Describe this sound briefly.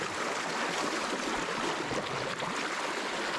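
Fast river current rushing and splashing right at the microphone: a loud, steady wash of water with no pauses.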